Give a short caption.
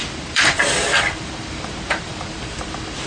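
Plastic SPOT dog treat puzzle clicking and clacking as a saluki noses and shifts its caps: a few scattered clicks.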